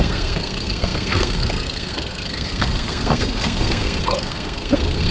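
Mountain bike rolling down a dirt trail: steady tyre rumble and wind noise, with a few faint knocks and rattles from bumps in the track.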